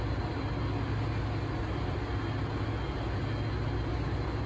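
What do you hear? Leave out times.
Diesel locomotive engine running with a steady low rumble and hum.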